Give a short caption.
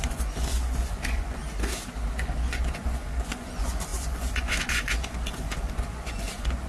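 Small clicks and rattles of a plastic toy water gel revolver being handled while gel beads are tipped into its loader from a bottle, over a steady low hum.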